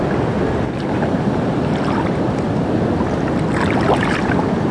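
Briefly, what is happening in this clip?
Water sloshing and swirling around a person wading waist-deep through a shallow river mouth, with wind on the microphone.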